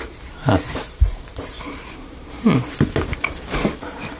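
A strong low thump and a few sharp clicks and taps from small laser-cut wooden model pieces being handled and fitted on a table. Two short, low voice-like sounds fall in pitch among them.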